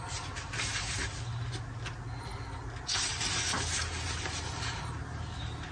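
Paper pages of a softcover art book being turned by hand: a few faint rustles and flaps, the loudest about three seconds in, over a low steady hum.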